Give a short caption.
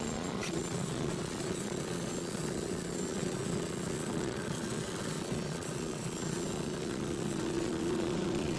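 Toro 621 QZR single-stage snow blower's four-stroke engine running steadily under load while its auger churns through and throws snow.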